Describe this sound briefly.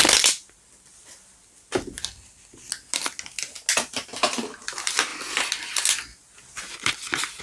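Paper and plastic soap wrappers crinkling, crumpling and tearing in irregular bursts as soap bars are unwrapped by hand.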